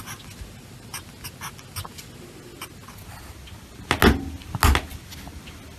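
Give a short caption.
Wooden pencil writing on paper in short, faint scratchy strokes.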